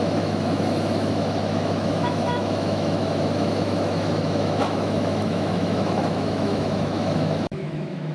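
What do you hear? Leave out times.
Steady drone of airport ground equipment running at a freighter's cargo door.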